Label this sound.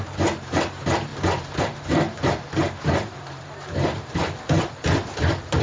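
coconut grating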